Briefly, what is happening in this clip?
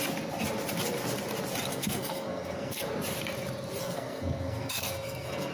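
Irregular scrapes, rubs and clicks of a plastic protein powder tub being opened by hand, with the lid and its seal handled and the plastic scoop scraped in the powder.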